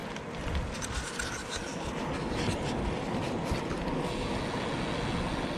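Steady rush of a Trek Checkpoint gravel bike rolling along pavement at speed, with wind on the handlebar camera's microphone and scattered light clicks and rattles from the bike.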